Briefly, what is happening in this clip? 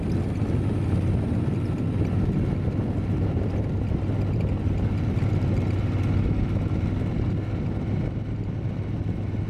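Motorcycle engine running steadily at riding speed along a dirt track, a constant low hum with a rushing haze of wind and road noise over it.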